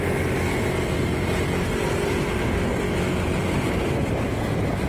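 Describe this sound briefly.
Riding a motorcycle on a wet road: a steady rush of wind and road noise over the phone's microphone, with the engine droning underneath.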